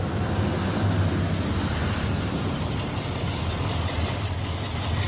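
Fire department box-body truck's engine running low and steady as it drives slowly across the yard towing a trailer, with a short high squeal about four seconds in as it pulls to a stop.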